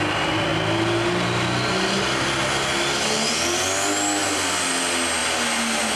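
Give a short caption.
Turbocharged diesel engine of a 10,000 lb pro stock pulling tractor running flat out under the sled's load.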